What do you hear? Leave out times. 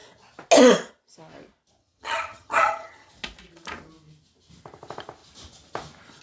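A woman's coughing fit.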